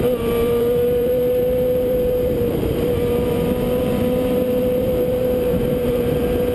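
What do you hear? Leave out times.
Onboard sound of a 2011 Suzuki GSX-R600's inline-four engine.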